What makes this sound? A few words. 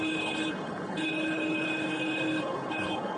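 car horn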